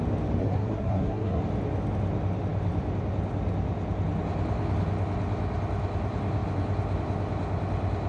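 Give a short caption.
Steady drone of a vehicle driving along a highway, heard from inside.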